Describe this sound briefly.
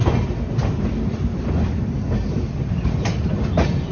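Express passenger train running out of a station, heard from on board at an open coach door: a steady rumble with the wheels clicking over rail joints.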